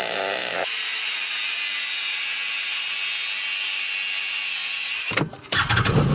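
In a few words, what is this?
power tools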